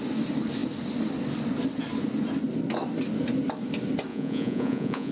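A metal ladle clanking irregularly against a wok during stir-frying, over the loud steady roar of a commercial kitchen's wok burner and exhaust.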